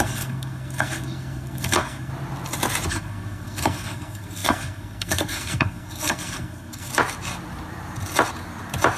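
Chef's knife chopping red onion on a wooden cutting board: slow, unevenly spaced knocks of the blade striking the board, about one a second.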